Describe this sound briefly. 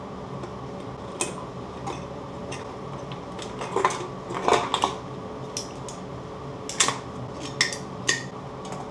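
Empty aluminium drink cans and small metal fixtures clinking and knocking as they are handled and clamped on a metal table: about a dozen scattered short knocks over a steady hum.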